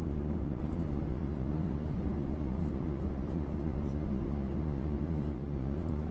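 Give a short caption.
Steady cabin noise of a Boeing 737-800 in flight: a constant low rush that holds even throughout.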